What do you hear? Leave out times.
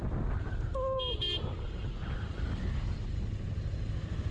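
Motorcycle engine running steadily under way, with wind rushing over the microphone.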